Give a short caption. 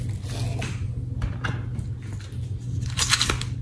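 Hands opening and handling small plastic containers of slime toppings and tipping out foam beads, glitter and sequins.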